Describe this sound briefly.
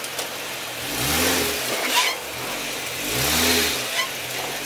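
Jeep Wrangler JK engine revving in repeated blips.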